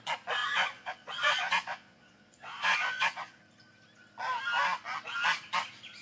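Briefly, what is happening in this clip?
Several domestic geese honking together in loud, harsh bouts of rapid repeated calls, broken by short pauses. This is the angry alarm honking of geese squaring up to someone they want to drive off.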